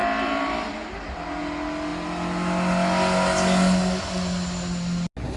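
Hillclimb competition car's engine running hard under acceleration, its pitch shifting with the revs, then holding a steady high note. The sound cuts off abruptly near the end and resumes with a different engine tone.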